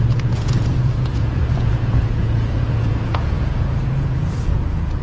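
Steady low hum of a motor vehicle's engine running, with a couple of faint clicks.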